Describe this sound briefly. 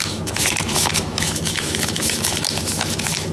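Sheets of printed paper being handled and moved over a sketchbook page.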